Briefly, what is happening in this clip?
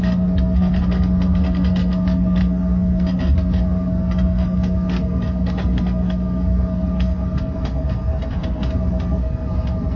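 Jet airliner cabin noise while taxiing: the engines' steady hum with a constant tone above it, a low rumble from the rolling gear, and frequent small clicks and creaks.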